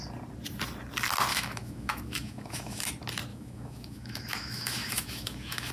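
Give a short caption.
Stiff collaged paper pages of a coil-bound glue book being turned: scattered rustling and crinkling, with a couple of sharper crackles.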